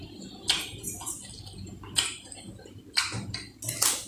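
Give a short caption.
Close-up eating sounds: irregular wet mouth clicks and chewing of rice noodles and salad, with now and then a light tap of a spoon or fork on a steel tray.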